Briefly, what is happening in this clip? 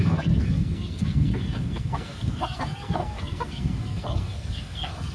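Hens clucking and chicks peeping as they feed on rice scattered on concrete, with many short taps of beaks pecking the ground.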